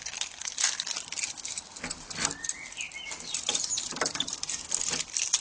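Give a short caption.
Small metal pieces jingling and clicking irregularly, on and off.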